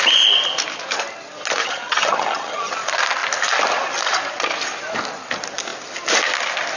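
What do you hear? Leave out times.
Inline hockey in play on a concrete rink: skate wheels rolling and scraping, sticks clacking sharply against the puck, each other and the boards, and players' voices calling out.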